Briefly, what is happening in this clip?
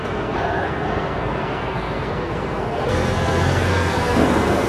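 Factory-floor din of a car assembly plant: a steady mix of machinery hum and background voices.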